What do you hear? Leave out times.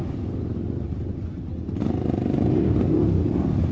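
Two toy RC cars, a monster-truck rock crawler and a small Hummer-style truck, driving over dirt, their small electric motors and plastic gearboxes whirring.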